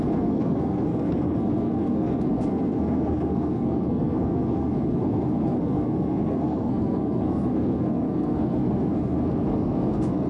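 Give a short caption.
Cabin noise of a jet airliner climbing after takeoff: a loud, steady rush of engines and airflow.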